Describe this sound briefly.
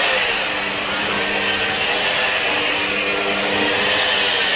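Rotary polisher with a wool pad buffing cutting compound on a car's painted bonnet.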